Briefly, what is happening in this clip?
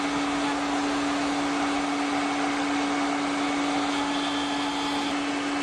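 Spindle of a 5-axis CNC wood router running with a steady tone under the hiss of its bit cutting wood as it carves a small figure.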